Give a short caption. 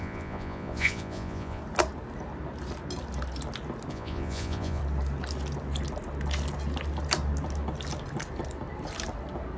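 Hands kneading and squeezing clear slime in a glass bowl: irregular soft, wet pops and clicks over a low steady hum.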